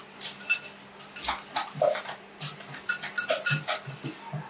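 Wire whisk mixing egg and sugar for pudding custard in a glass bowl, its wires clicking and scraping against the glass. The strokes are sparse at first and come quicker and more regularly in the last two seconds.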